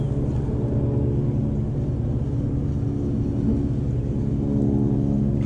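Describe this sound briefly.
An engine running steadily at an even pitch.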